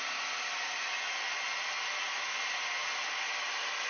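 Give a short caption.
Handheld hair dryer running steadily, blowing a strong stream of air with a steady whine over the rushing air.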